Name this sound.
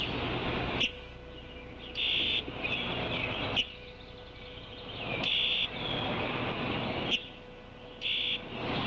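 songbird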